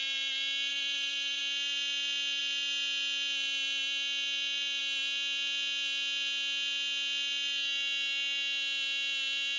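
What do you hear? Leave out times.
Cox .049 single-cylinder two-stroke glow engine running steadily at high speed.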